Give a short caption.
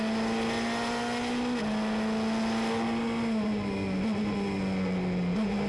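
Onboard sound of a Formula Renault 2.0 car's 2.0-litre four-cylinder engine at high revs on track. The note climbs through each gear and drops at every upshift.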